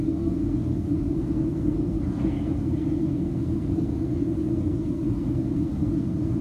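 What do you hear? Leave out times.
Steady cabin roar of a Boeing 737 airliner in flight, heard from a window seat: jet engines and rushing airflow make a loud, even, low rumble with a strong hum running through it.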